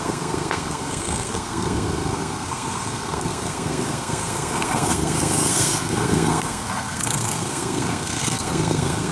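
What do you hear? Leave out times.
Domestic cat purring steadily close to the microphone, the purr rising and falling in level, with a few brief rustles of bedding as it shifts.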